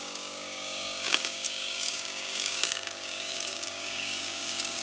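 Petrol brush cutter running at a steady speed while cutting grass and weeds, with two sharp clicks about a second and a half apart.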